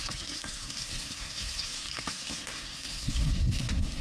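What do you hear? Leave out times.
Bear grease frying in a cast-iron skillet, crackling and spitting.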